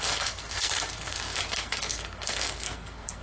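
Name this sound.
plastic bag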